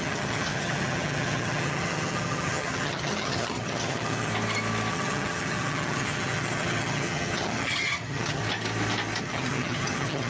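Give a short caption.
Caterpillar E70B hydraulic excavator's diesel engine running steadily.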